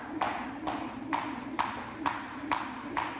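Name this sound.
jump rope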